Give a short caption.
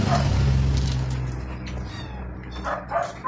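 A dog barking repeatedly in short yaps.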